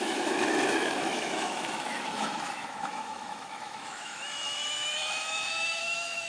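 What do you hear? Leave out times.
Electric motor whine from a cordless drill driving a homemade electric longboard, over the rumble of its wheels rolling on asphalt.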